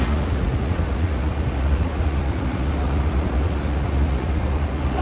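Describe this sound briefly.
Steady low rumble of a docked car ferry's engines running.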